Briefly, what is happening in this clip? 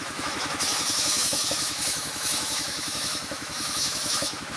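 Diesel engine running steadily, driving a large circular saw blade that rips waru (sea hibiscus) planks into battens. The high-pitched noise of the blade cutting through the wood comes and goes with each pass, with short lulls between cuts.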